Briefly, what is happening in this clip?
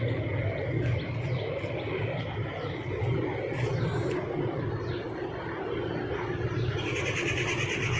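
Outdoor ambience under a steady low hum.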